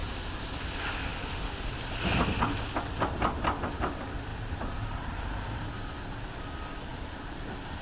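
Heavy diesel truck engine running steadily, with a quick run of sharp rattling clicks, about five a second, from about two seconds in that lasts a couple of seconds.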